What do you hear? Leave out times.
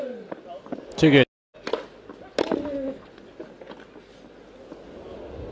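Tennis rally on a grass court.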